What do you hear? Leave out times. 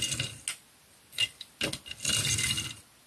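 Die-cast Johnny Lightning Acura Integra Type R toy car pushed back and forth by hand on a tabletop: faint rolling of its small wheels in two short runs, with light clicks and taps between them.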